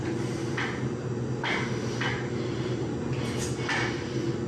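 A man's short, sharp exhalations, about five, spaced unevenly, as he works through seated one-arm dumbbell curls, over a faint steady room hum.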